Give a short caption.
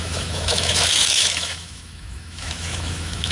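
Dry palm fronds and leaf litter rustling and crackling in bursts as crabs hiding beneath them are disturbed and grabbed by hand.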